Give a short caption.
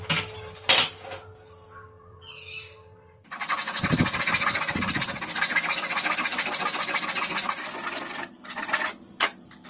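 Metal base plate of a circular saw sliding along an aluminium angle guide on plywood, rubbing and scraping in several strokes with short pauses, the saw not running. A few light knocks of handling come before the first stroke.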